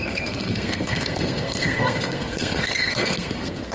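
A badminton rally: sharp racket hits on the shuttlecock at irregular intervals, the loudest near the end, with short high squeaks of players' shoes on the court floor in between.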